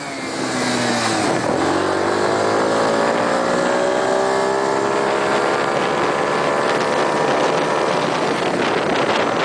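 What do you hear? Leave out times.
Small off-road buggy's engine running hard under way.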